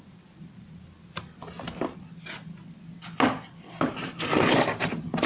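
A hard plastic tool case being handled on a tabletop. There are a few light clicks and knocks, one sharper click about three and a half seconds in, and then scraping and rubbing as the case is worked open.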